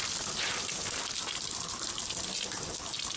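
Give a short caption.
Water running from a garden hose and splashing onto a car's body and the gravel beneath it: a steady spattering hiss.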